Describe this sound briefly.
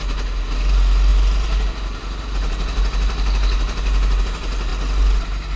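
Onboard sound of a go-kart being driven: the kart's engine running under way, heard mostly as a deep, steady vibration rumble through the kart-mounted camera, its level swelling and dipping a little through the corners.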